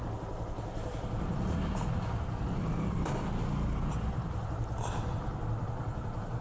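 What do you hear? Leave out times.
Yamaha FZ16 motorcycle's single-cylinder engine running at low revs, a steady low rumble.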